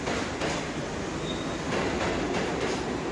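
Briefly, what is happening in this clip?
New York City subway train passing through the station at speed. Steel wheels clack over the rail joints, and there is a faint wheel squeal.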